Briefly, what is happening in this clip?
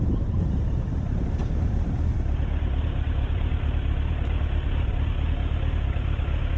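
Suzuki Bandit 1200's inline-four engine running at low speed and idling.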